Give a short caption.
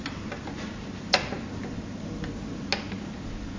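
Keys on a Toshiba TEC B-EX4T1 label printer's operation panel being pressed one after another, a quick irregular run of sharp clicks while its menus are stepped through.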